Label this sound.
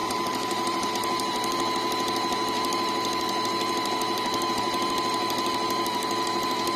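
sewing machine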